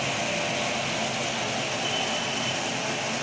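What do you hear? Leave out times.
A metal ladle stirring thick gravy in a kadai, with a few sharp clinks of the ladle against the pan over steady background kitchen noise.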